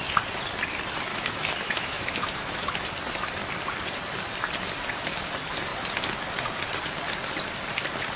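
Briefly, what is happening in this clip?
Steady rain falling, with many separate drops striking close by as sharp little ticks over an even hiss, a few of them louder.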